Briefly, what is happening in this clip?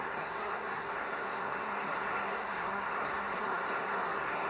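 Challenger II ultralight's engine and propeller droning at a steady cruise setting, mixed with steady wind noise on an outside-mounted microphone.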